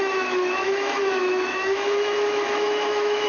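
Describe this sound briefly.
Blendtec high-speed blender running hard, puréeing canned black beans and water into a creamy bean spread.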